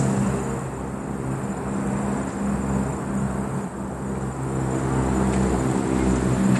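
Insects trilling steadily in a high, continuous band, over a low steady mechanical hum.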